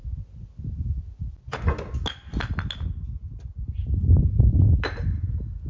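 Bricks being struck by hand chops and breaking: a cluster of sharp cracks and short ringing clinks of brick pieces about two seconds in, then more cracks about five seconds in and near the end, over a low rumble.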